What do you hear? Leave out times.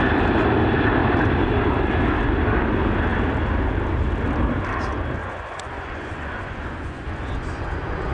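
A McDonnell Douglas MD-11's three GE CF6-80C2 turbofan engines at climb power as the airliner climbs away.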